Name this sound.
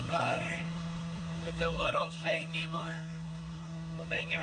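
car engine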